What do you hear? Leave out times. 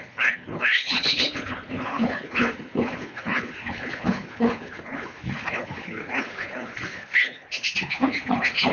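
Newborn piglets squealing as they are held for tail docking and teeth clipping.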